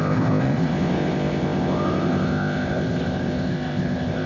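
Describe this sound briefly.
Mack MR front-loader garbage truck manoeuvring.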